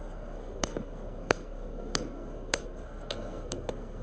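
A series of sharp, light clicking taps in time with a dance, about one every half second and coming a little quicker near the end, over faint room hiss.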